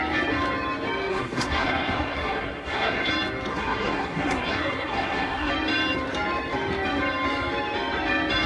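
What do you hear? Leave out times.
A ring of full-circle church bells being rung down by their ropes, the bells striking one after another in a continuous, even round, heard from the ringing chamber below.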